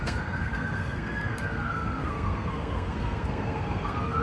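An emergency vehicle's siren wailing: one tone slowly rises, falls over a couple of seconds, then rises again near the end, over a low steady rumble.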